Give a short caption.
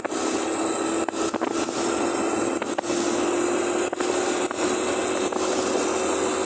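Small single-cylinder commuter motorcycle engine running at a steady cruising speed.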